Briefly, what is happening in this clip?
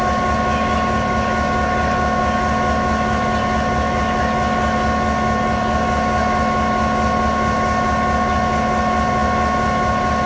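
EMD GP7 diesel-electric locomotive with its 16-cylinder 567 engine idling steadily: a constant low rumble with a steady whine on top.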